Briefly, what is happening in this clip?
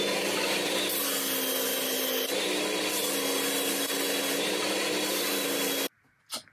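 A sequence of workshop power tools on a small wood block. It opens briefly with a bandsaw.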